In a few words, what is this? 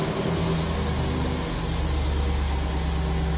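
car engine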